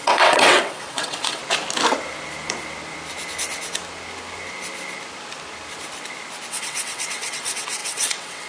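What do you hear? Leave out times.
Nail file rubbing over a hardened flour-and-glue nail extension in short scratchy strokes.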